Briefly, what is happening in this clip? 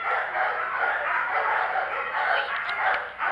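Many kennel dogs barking at once, their barks overlapping into a continuous noise without a break.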